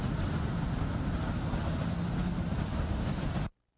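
Loud, steady rumbling noise with a faint low hum running through it, cut off abruptly about three and a half seconds in.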